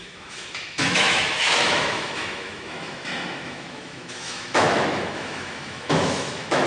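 A large stainless steel plate knocking and clanking against the walls of a stainless steel cheese vat as it is lowered in and pushed into place. There are about six hits, the loudest about half a second in and about four and a half seconds in, each ringing away.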